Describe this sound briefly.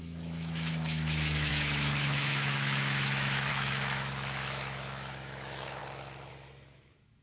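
Piston-engined propeller warbirds at full power on takeoff runs, passing one after another. There are two loud passes, each with an engine note that drops in pitch as the aircraft goes by.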